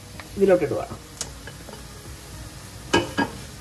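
Red chilli powder and coriander powder tipped into hot oil with onions, garlic and curry leaves in a pot and stirred with a spatula, the masala sizzling steadily. There is a single sharp click of the spatula on the pot about one and a half seconds in.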